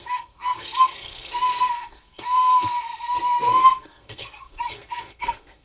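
Cheap plastic toy recorder blown on a single note: a run of short toots, a couple of longer held notes in the middle, then quick toots about three a second. The notes are breathy, with some hiss on top.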